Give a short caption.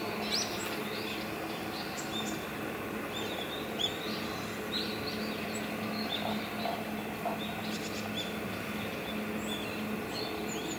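Coal tits calling: many brief, thin, high-pitched notes, scattered through and sometimes overlapping, over a steady low hum of background noise.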